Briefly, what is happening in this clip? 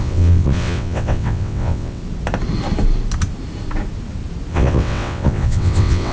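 Irregular, quiet clicking and tapping of a computer keyboard and mouse.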